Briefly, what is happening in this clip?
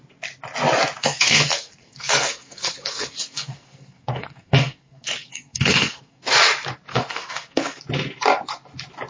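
Hands opening a cardboard box of trading-card packs and handling the foil packs inside: irregular crinkling, rustling and tearing of cardboard and wrappers, in short uneven bursts.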